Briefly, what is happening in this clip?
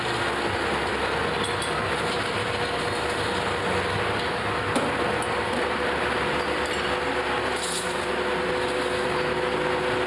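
Large metal-spinning lathe running steadily with a big sheet-metal dish turning on it, while a long hand lever tool is pressed against the spinning metal to form it. A loud, steady rushing noise with a constant hum.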